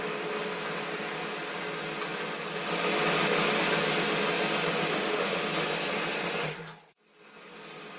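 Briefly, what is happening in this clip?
Boxford lathe running while a twist drill fed from the tailstock drills into a bar spinning in the chuck, with a steady machine hum.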